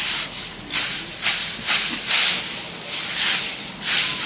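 Dry straw rustling and swishing as it is raked with a bamboo-handled tool, in repeated strokes of about two a second.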